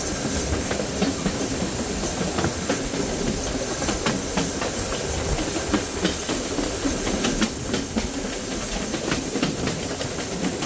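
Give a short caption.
Steam train running along the track.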